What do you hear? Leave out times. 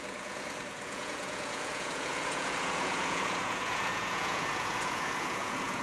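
Scania truck and trailer unit driving slowly past.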